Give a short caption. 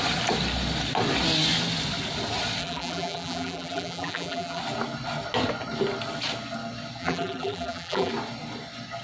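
Wooden spoon stirring thick spaghetti sauce in an aluminium wok, the liquid sloshing, with short knocks of the spoon against the pan now and then.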